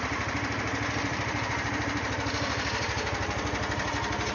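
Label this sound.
saw engine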